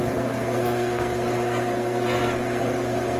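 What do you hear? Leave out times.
A steady hum runs throughout.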